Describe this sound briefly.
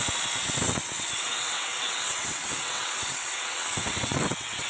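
Electric edge-profiling machine with an abrasive wheel grinding along the edge of a granite tile: a steady gritty hiss over the motor's whine, which wavers in pitch as the load changes, with scattered knocks.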